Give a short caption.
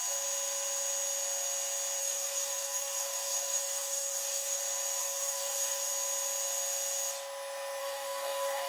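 A piston is tapped with a mallet in a metal lathe's chuck, about nine light knocks, to true it against a dial indicator.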